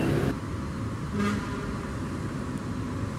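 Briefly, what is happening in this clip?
Outdoor urban background with motor vehicles passing, engine pitch rising and falling. The background noise changes abruptly several times, where the footage is cut.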